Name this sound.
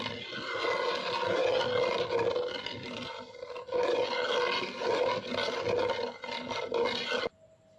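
spatula stirring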